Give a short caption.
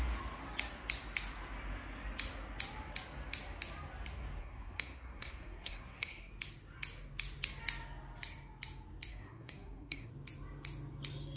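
Barber's steel hair-cutting scissors snipping beard hair in a scissor-over-comb trim.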